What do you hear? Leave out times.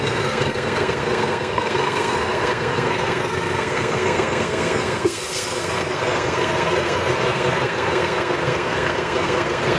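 1998 NovaBus RTS-06 transit bus running steadily at idle with a constant drone and whine, heard close from outside the bus.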